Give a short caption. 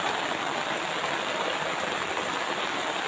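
Heavy rain pouring steadily onto flat rooftops, splashing into the standing water that covers them.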